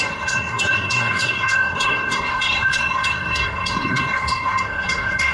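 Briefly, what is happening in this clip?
Mechanical railroad crossing bells ringing steadily in rapid, even strokes, each stroke leaving a sustained ringing tone. The crossing is falsely activated, with no train present, because the island circuit is detecting something that isn't there.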